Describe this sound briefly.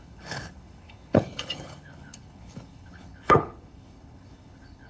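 Brass and steel lathe parts being handled against a cast-iron casting: a series of sharp metallic clinks and knocks.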